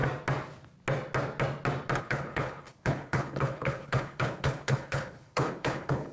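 Metalworker's hammer striking along the fold of a thin metal sheet clamped between wooden blocks, flattening the hand-made bend into a sharp angle. The blows come fast and even, about five a second, in runs broken by three short pauses.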